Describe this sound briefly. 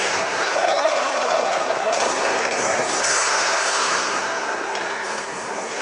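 Ball hockey play in an echoing arena: the ball and sticks clack and knock on the concrete floor and boards, and players shout to each other.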